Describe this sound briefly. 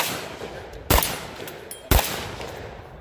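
Rapid shotgun fire.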